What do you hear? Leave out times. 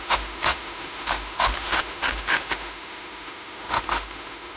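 Knife blade cutting into a durian's thick, spiky husk: sharp crunching cracks, irregular and in quick clusters, as the husk splits along its seam.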